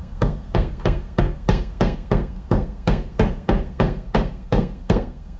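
Claw hammer tapping a plastic wall anchor into drywall: a steady run of quick, even taps, about three a second.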